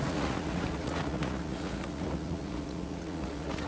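Steady room tone in a pause between spoken lines: a low, even hum with a faint hiss and a few faint ticks. The last word fades out just at the start.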